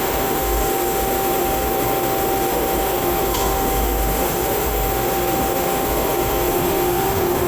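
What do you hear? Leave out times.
Steady hum of a large electric motor running, holding two even tones, with a few short metallic clicks and knocks from hand-tool work on it.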